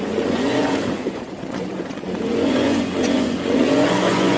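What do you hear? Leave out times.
Turbocharged Turbo S side-by-side engine revving up and down repeatedly as the machine is driven hard around a dirt track.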